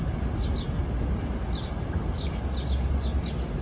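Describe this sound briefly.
A steady low rumble, with a small bird chirping repeatedly over it in short high chirps, often in pairs.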